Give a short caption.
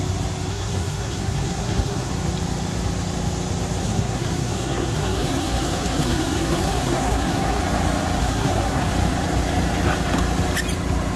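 A small engine running steadily at idle, with a constant low hum.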